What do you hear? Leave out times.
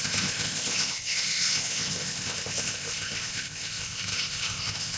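A 1930s Keim tin clockwork walking dog: a run of metallic clicks and rattles.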